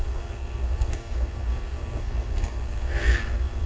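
Computer mouse clicks: a quick double click about a second in and another pair of clicks a second and a half later, over a steady low hum. A short soft noise follows near the end.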